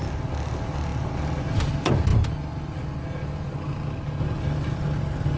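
Car engine idling with a steady low hum. About two seconds in come two sharp clunks in quick succession, as from a car door latch being opened.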